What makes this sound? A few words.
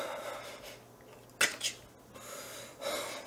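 crying man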